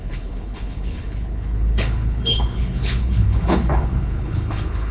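A few light knocks and clicks, starting about two seconds in, over a steady low hum.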